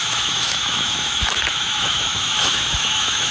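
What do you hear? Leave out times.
Steady high-pitched chorus of nocturnal wildlife calling in the dark, a constant outdoor night sound, with a few soft knocks.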